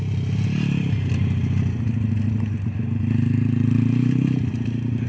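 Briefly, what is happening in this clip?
Small pit-size dirt bike engine running as it is ridden around a dirt track, its pitch rising and falling with the throttle.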